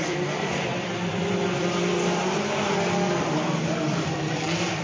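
Racing car engines running together, several engine notes overlapping and rising and falling in pitch.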